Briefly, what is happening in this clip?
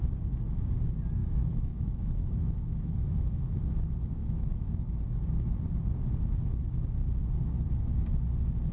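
A 1947 Bombardier snowmobile running steadily under way, heard from inside its cabin as a loud, even, low drone.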